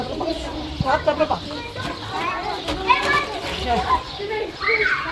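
Several people talking and calling out in the background, some of the voices high-pitched, with a few sharp knocks in between.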